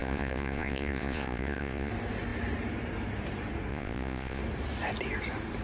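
A man whispering, with a steady low hum underneath that fades about two-thirds of the way through.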